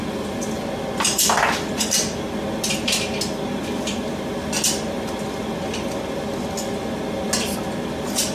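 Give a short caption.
Scattered light clicks and clatters of bamboo skewers and food against a bowl and a cutting board as pieces of meat are threaded onto skewers, over a steady hum.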